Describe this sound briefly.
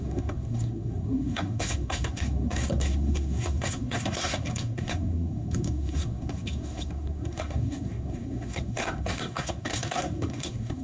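A tarot deck being shuffled by hand: a run of card flicks and snaps.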